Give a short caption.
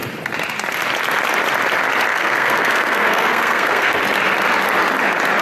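Audience applauding.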